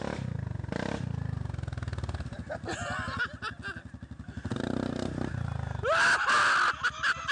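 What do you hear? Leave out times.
ATV engine running, a steady low rapid firing pulse.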